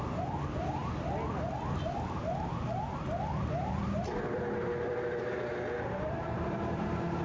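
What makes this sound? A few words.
siren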